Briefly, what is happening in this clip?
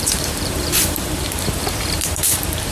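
Wood fire crackling with scattered sharp pops under a pig head roasting on a stick.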